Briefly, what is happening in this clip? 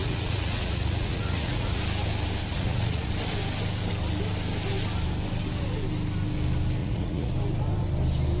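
Motorboat running at speed.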